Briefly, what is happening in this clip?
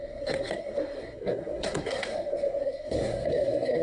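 Sharp clacks and knocks from an indoor airsoft game, several in quick pairs.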